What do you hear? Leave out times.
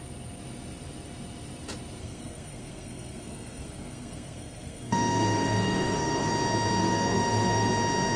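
C-130 Hercules turboprop aircraft noise heard from the cargo hold, in three cut-together blocks.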